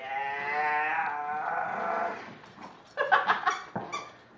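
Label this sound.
dog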